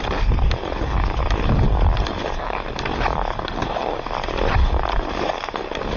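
Cross-country skis scraping over snow in skate technique on an uphill climb, with irregular clicks of poles and gear and a low rumble on the microphone that swells twice.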